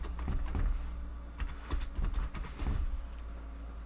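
About a dozen quick, irregular key clicks as the division 0.28 ÷ 0.2105 is typed into a calculator, over a steady low hum.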